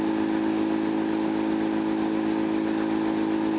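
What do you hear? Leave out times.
Bearcat CH8993H wood chipper, driven by a 35 hp Briggs & Stratton Vanguard V-twin, running steadily at speed.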